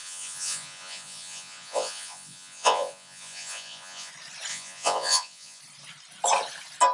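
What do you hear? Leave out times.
Slotted metal spoon stirring chicken and vegetables in a stainless steel pan.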